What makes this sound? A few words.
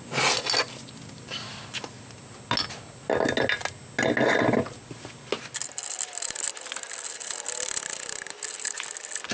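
metal parts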